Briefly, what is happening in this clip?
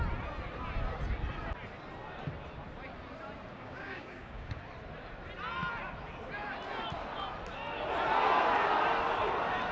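Football stadium crowd: many voices shouting and calling from the stands over a steady background noise.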